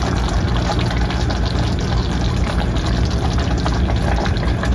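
Tomato sauce simmering around meatballs in a frying pan: a soft, steady bubbling hiss with a few faint pops.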